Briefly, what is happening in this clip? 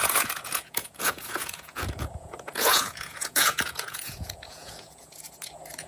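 Zippers on small hard-shell zip cases being pulled open and shut, with scraping and handling noises of the cases in irregular bursts and pauses.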